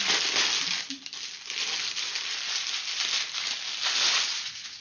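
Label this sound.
plastic bag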